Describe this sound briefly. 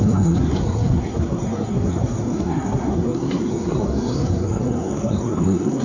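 Low rumble of a departing train receding into the distance, easing slightly. Over it, insects buzz steadily in a high, pulsing drone, with a few short bird chirps.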